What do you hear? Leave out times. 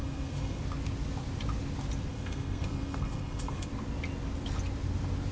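Outdoor ambience.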